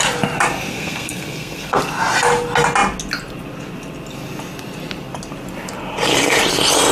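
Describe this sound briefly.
A spoon clinking and scraping in a frying pan of instant ramyeon: scattered sharp clicks and short scraping strokes at irregular intervals.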